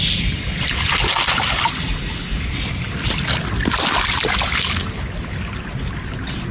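Wind buffeting the microphone, with two splashes as a hooked largemouth bass is drawn to the shoreline and lifted from the water, the louder one a little after three and a half seconds in.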